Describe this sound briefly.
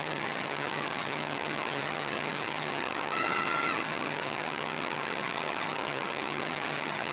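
Shallow rocky river rushing steadily over stones and small rapids.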